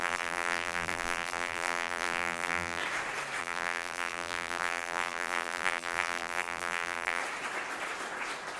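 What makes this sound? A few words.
applause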